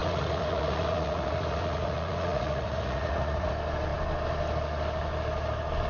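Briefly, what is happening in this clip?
Schlüter Profi Trac 3500 TVL tractor's 11.5-litre MAN diesel engine working under load, pulling a five-furrow plough through the soil.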